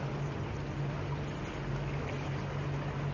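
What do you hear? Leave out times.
Small motor cruiser's engine running at a steady low hum under way at slow speed, with a continuous wash of water and wind noise.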